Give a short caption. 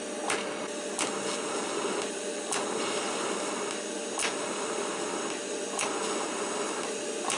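TIG welding arc burning on steel.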